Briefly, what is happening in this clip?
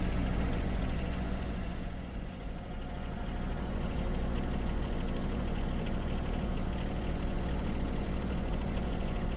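Farm tractor engine running steadily at close range.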